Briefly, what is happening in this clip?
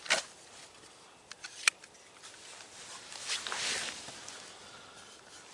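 Handling noises of a knife and a peeled willow bark tube on a rock.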